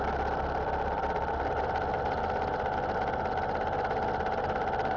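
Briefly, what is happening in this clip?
Motorcycle engine running steadily under way, with wind and road noise. The sound eases briefly a few times.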